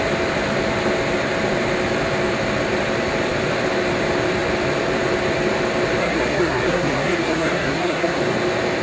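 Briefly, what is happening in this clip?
Wash water spraying into the empty stainless-steel tank of a BioPro 190 biodiesel processor: a steady rush of water with a steady hum beneath it.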